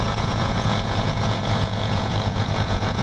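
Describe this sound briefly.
Honda 125 cc single-cylinder motorcycle engine running steadily at cruising speed, with wind rushing over it. It is picked up by a microphone inside a closed helmet.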